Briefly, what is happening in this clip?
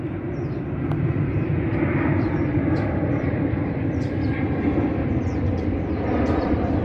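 Steady loud rumble of vehicle noise, with short high bird chirps now and then above it.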